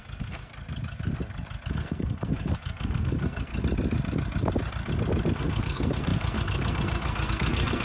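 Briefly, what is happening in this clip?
Small farm tractor's diesel engine running as it pulls a tine cultivator through the soil, with a fast regular firing beat.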